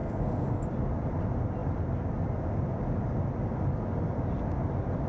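Airliner cabin noise in flight: the engines and rushing air make a loud, steady, even noise, heaviest in the low range.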